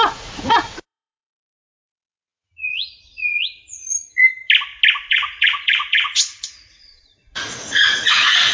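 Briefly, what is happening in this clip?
Three short recordings of wild animal calls, one after another, each stopping abruptly.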